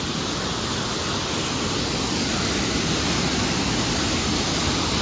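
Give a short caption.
Glacier-fed mountain stream rushing, a steady noise of fast water that grows gradually louder.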